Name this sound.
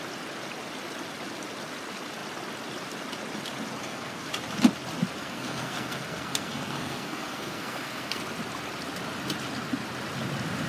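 water trickle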